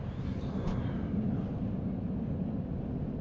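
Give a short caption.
Steady low whirring rumble of a ceiling fan.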